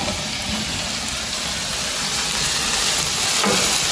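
Sliced bell peppers and onion sizzling as they fry in oil in a non-stick pan, stirred with a plastic spoon. The sizzle grows a little louder, with a couple of brief knocks from the stirring near the end.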